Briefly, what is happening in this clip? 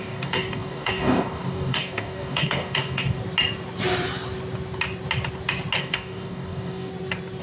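Irregular sharp metal clicks and clinks from a steel connecting rod and piston being handled and turned over on a workbench.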